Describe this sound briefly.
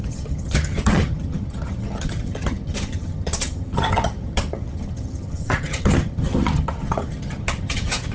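Trading cards being handled and slid into plastic sleeves: irregular small clicks and rustles of card and plastic.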